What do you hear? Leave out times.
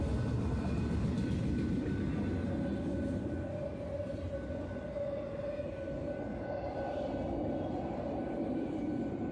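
Autorack freight cars rolling past on steel wheels: a steady rumble and clatter over the rail, with a steady high-pitched tone above it.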